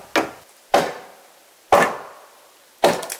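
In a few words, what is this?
wood striking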